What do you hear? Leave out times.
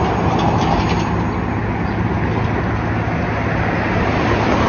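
City street traffic: several cars pass close by one after another, over the steady running of a transit bus at the intersection across the road.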